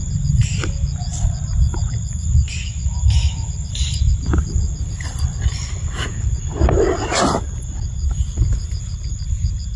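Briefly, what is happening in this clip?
Insects trilling without a break: a steady high whine together with a fast, even pulsing chirr. A few sharp clicks or knocks cut through.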